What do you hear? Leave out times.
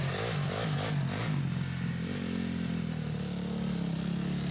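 Honda CRF250X four-stroke single-cylinder dirt bike engine running at a low, steady speed as it is ridden.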